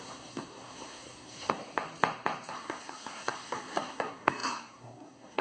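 Metal spoon tapping and scraping on a soaked sponge cake in a metal baking tray while spreading a milk soak. A run of quick light taps, about three to four a second, starts about one and a half seconds in and stops shortly before the end.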